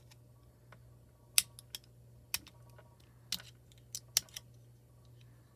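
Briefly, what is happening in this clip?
Small sharp clicks and taps with light paper rustling: a pokey tool popping the small centre pieces out of a die-cut toner sheet.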